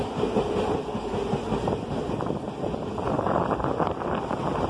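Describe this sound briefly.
Passenger train carriage running along the track, heard at an open barred window: a steady rumbling clatter of wheels and coach.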